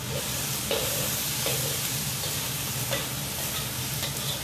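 Squid pieces sizzling in a hot wok while a metal spatula stir-fries them, the spatula scraping and knocking against the wok every second or so.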